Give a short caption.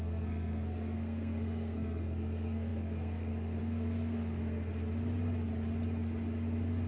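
Scania truck's diesel engine droning steadily, heard from inside the cab while driving.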